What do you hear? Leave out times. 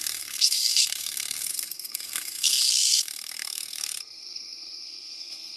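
Night insect chorus: a steady, high-pitched chirring trill that runs without a break.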